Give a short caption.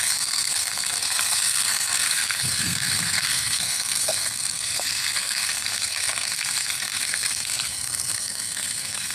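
Chicken feet frying in hot oil in a metal pan.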